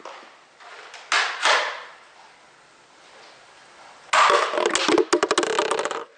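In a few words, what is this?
plastic bottle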